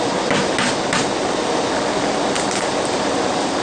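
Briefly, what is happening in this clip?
Instant ramen noodles cooking in broth in a small frying pan over a gas stove burner.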